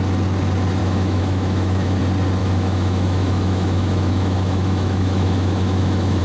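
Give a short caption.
Steady drone of a light propeller aircraft's engine and propeller heard inside the cabin in cruise: a strong low hum with a few steady higher tones over it, unchanging throughout.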